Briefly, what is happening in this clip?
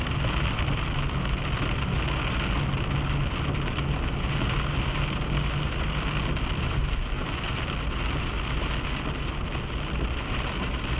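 A car driving at speed on a highway: steady tyre and engine road noise.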